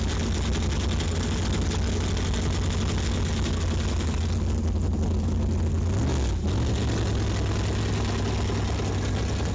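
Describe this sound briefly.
Big V8 in a mud bog buggy running at a steady idle through open tube headers, a loud, deep rumble.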